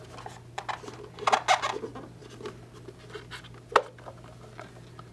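Hard plastic cleaver case being handled and unlatched: plastic scraping and rubbing under the fingers, with a sharp snap about four seconds in as the latch comes free.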